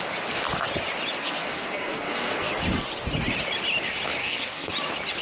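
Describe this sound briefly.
Pigs nosing and chewing at whole pumpkins on grass.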